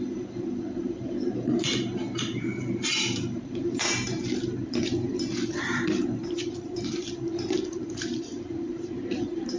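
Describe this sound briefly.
Thin chicken curry poured from a stainless-steel bowl onto rice.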